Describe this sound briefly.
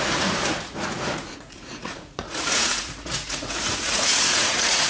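Cardboard shoebox being opened and the white tissue paper inside unfolded by hand: irregular paper rustling and crinkling that comes and goes in swells.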